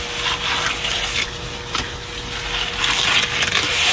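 Fillet knife scraping and cutting as the skin is taken off a large wreckfish fillet on a cleaning table, over a steady low hum, with one sharp click about two seconds in.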